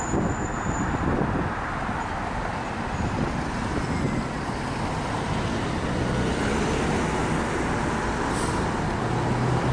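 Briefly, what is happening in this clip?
Steady hum of city road traffic, a low even noise.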